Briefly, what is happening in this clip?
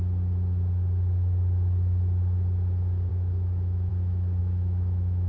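Bombardier DHC-8-Q400 turboprop in cruise, heard inside the cabin from a forward window seat: a loud, steady low drone from the propellers with a fainter overtone an octave above, over an even rush of airflow.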